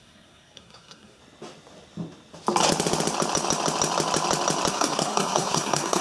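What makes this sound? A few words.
model engine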